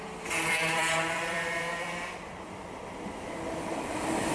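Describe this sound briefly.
Electric passenger train approaching with a whine that rises in pitch.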